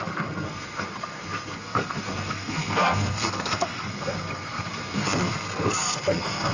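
Phantom sailing dinghy under way: wind buffeting the microphone over the rush of water along the hull, with scattered small knocks and a couple of brief hissy bursts about four and a half and five and a half seconds in.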